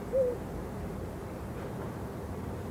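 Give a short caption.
Feral pigeon cooing.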